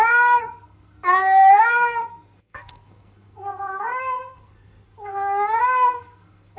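Domestic cat meowing over and over, five meows about a second and a half apart, each rising in pitch and then holding before it stops; the fourth is quieter. A brief click about two and a half seconds in.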